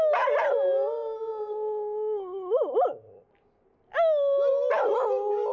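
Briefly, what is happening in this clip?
A dog howling.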